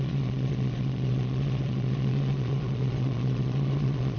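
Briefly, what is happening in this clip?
Steady engine and rotor drone inside a small helicopter's cabin in flight, a constant low hum under a rushing noise.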